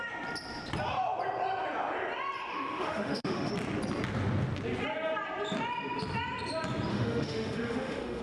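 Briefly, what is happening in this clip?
Live basketball game on a gym hardwood floor: a basketball bouncing, sneakers squeaking and players calling out, all echoing in a large hall.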